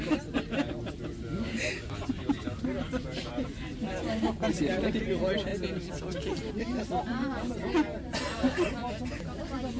Kochel am See, Deutschland - Talfahrt mit der Herzogstand Seilbahn - in the cable car
Kurz vor Sonnenuntergang. In der Kabine dicht gedrängt Menschen aus verschiedenen Ländern. Fahrtgeräusch, Stimmengewirr, Jackenrascheln, gemeinsames Stöhnen beim Überqueren der Seilbahnstütze. Warten und Öffnen der Türen. Verabschieden. Ausgang
Descent with the Herzogstand cable car shortly before sunset. In the gondola crowded people from different countries. Riding noise, babble of voices, rustling jackets, moaning together when crossing the cable car support. Waiting and opening the doors. Goodbye. Exit.